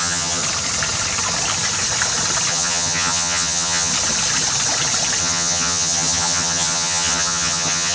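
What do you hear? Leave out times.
Water splashing steadily onto a fish pond's surface, a continuous rushing hiss with no break.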